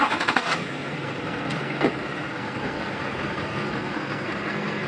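Chevrolet Silverado 2500HD's Duramax V8 turbodiesel starting up: a short burst of rapid cranking and firing, then settling into a steady idle.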